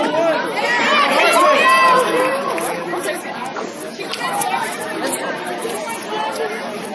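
Several people calling out and chattering at once, overlapping high voices with no clear words. Loudest about a second in, thinning out in the second half.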